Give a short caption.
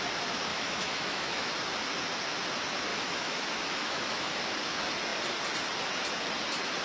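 Steady rushing noise of a fast mountain river.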